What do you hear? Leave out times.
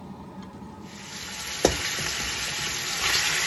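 Chunks of raw veal sliding off a plate into a hot stainless steel pot, with a few soft knocks.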